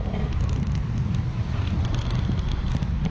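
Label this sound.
wind noise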